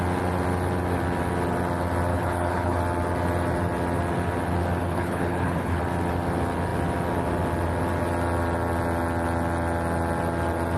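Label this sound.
paramotor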